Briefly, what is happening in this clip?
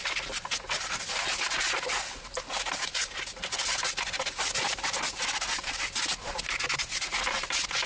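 Kitchen scouring pad scrubbing the wet slate case of an antique clock: an uneven run of scratchy rubbing strokes.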